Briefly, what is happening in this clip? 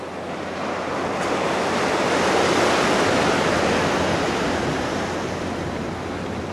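Ocean surf washing onto a sandy beach.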